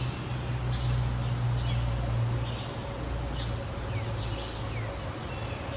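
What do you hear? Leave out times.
Small birds chirping outdoors.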